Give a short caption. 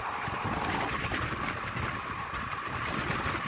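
Rushing wind and rumbling running noise of a fast-moving train, heard from the side of a coach, with wind buffeting the microphone.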